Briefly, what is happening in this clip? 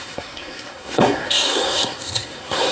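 A few sharp knocks of wood on a wooden workbench.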